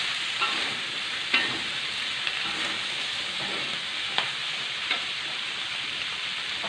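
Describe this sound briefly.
Green beans, squid and chili sizzling in a hot wok, with a steady frying hiss. A metal spatula stirring them clicks and scrapes against the pan now and then.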